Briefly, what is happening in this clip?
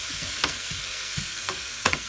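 Chopped leeks sizzling in a hot nonstick frying pan while a spatula stirs them, with irregular clicks and taps of the spatula against the pan over a steady frying hiss.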